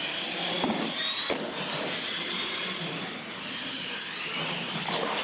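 Radio-controlled monster trucks racing flat out on a concrete floor: electric motors and gears whine steadily over the rush of the tyres, with a couple of sharp knocks about a second in.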